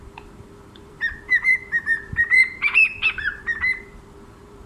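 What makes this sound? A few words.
whistling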